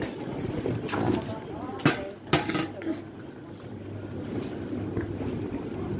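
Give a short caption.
Station platform sound.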